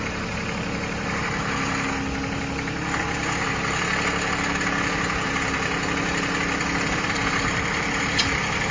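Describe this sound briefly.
Compact tractor engine idling steadily.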